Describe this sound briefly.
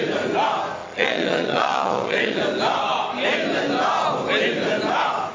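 A group of male voices chanting zikr in unison, repeating a short phrase in a steady, driving rhythm of short strokes.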